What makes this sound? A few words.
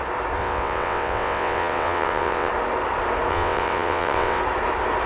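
freight train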